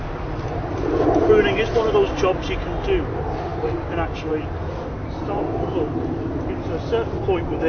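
Outdoor garden ambience: faint, indistinct voices over a steady low rumble.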